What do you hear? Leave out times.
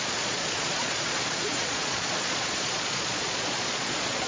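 Kuang Si waterfall's cascades rushing steadily into their pools, an even, unbroken hiss of falling water.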